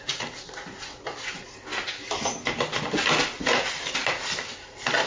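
Hands working a tail light wire and its plastic clip through the tail section under a Honda Grom's seat: light rustling with a few sharper clicks, busier and louder in the second half.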